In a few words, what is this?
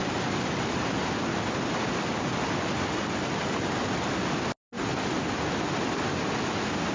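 river rapids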